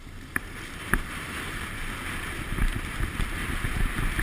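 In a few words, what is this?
snow sliding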